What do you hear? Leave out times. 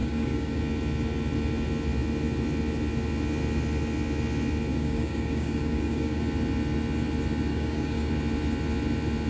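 Jet engine drone and airflow noise heard inside the cabin of a Ryanair Boeing 737 in flight: a steady low rumble with a constant hum.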